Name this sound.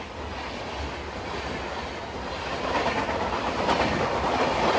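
train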